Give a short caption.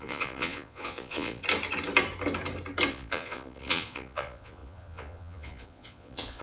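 Flathead screwdriver levering between the brake pads of a snowbike kit's caliper to spread them apart.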